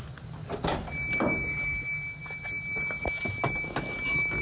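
Pickup truck door being opened, with two sharp clacks of the latch and door. About half a second in, a steady high-pitched warning tone comes on and keeps sounding. Several lighter clicks and knocks follow as someone climbs into the cab.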